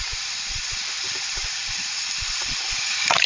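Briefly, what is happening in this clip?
Waterfall water churning into a stream, heard with the microphone underwater: a steady muffled rush, with a few sharp knocks.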